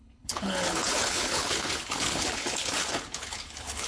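A brown paper shopping bag crinkling and rustling as a hand rummages through it, starting about half a second in.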